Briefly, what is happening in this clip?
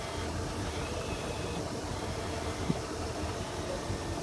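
Fishing boat's engine running steadily at trolling speed, a low even hum under wind and water noise.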